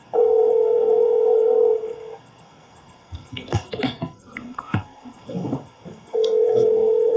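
Telephone ringback tone on an outgoing call that has not been answered: two rings of about two seconds each, about four seconds apart. Between the rings come a few sharp knocks and clicks.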